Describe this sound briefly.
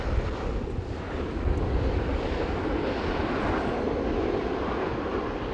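Business jet arriving: its turbine whine, several high tones, slides slowly down in pitch.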